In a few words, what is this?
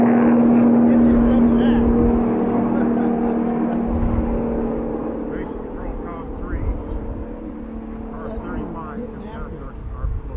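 race car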